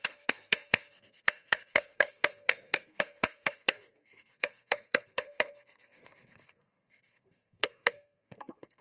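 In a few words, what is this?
hammer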